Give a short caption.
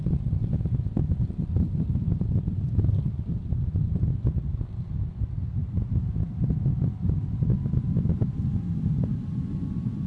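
Loud wind buffeting on a motorcycle-mounted camera's microphone at road speed, over the motorcycle's engine running underneath.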